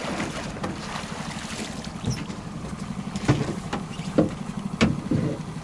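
A boat's motor idles steadily while a netted Chinook salmon is hauled aboard, with three sharp thumps in the second half as the net and fish land on the boat's metal deck.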